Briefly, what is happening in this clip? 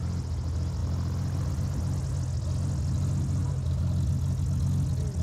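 Single-engine aerobatic propeller plane running on the ground, giving a steady low engine drone with a hiss from the spinning propeller.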